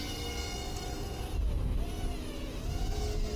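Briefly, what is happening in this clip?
SPC Maker 90X micro FPV quadcopter buzzing in flight, the pitch of its motors and propellers rising and falling with the throttle. Low rumbles come and go a few times.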